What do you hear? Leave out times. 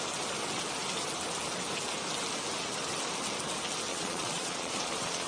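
Steady rain falling on tree leaves, an even, unbroken hiss.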